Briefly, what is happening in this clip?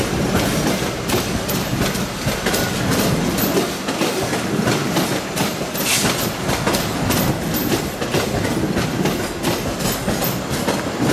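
Passenger train pulling out of the station.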